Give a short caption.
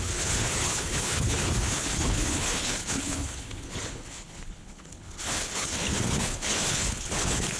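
Gloved hands rummaging through trash in a dumpster: plastic bags rustling and crinkling, with objects knocking and clattering now and then.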